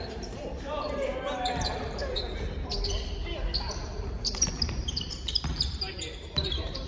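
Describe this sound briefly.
A basketball game in a large gym: the ball bouncing on the hardwood court and players calling out to each other, the voices carrying in the big hall.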